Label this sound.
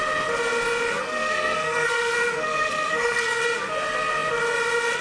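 siren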